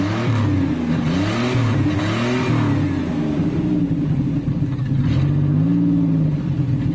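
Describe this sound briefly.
1990 Chevrolet Celebrity's engine running, first time after years sitting.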